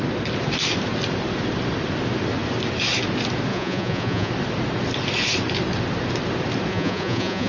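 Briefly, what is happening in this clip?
Craft knife blade cutting through flattened barley straw against a cutting mat, in short scratchy strokes.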